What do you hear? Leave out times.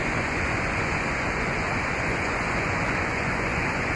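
Rushing river water, a steady loud hiss of flowing water.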